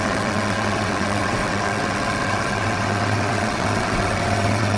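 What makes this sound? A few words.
heavy machinery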